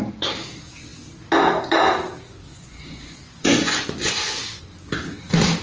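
A metal spoon stirring flour, water and oil into a pizza dough in a plastic mixing bowl: several sharp knocks and clinks against the bowl, with quieter scraping between them.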